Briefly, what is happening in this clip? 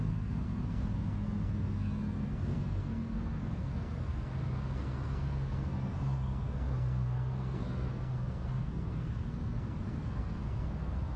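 Steady road traffic with a low engine drone throughout.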